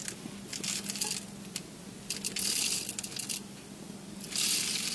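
Coffee beans poured from a cup into a hand coffee grinder, rattling in three short spurts.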